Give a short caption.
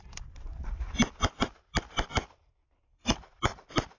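Rapid pistol fire from a CZ 75 SP-01 with a red-dot sight: about thirty sharp shots, mostly in quick pairs, with short pauses between strings.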